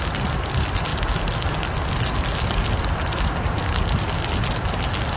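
Rain falling steadily on a river: a dense, fine patter over a steady low rumble.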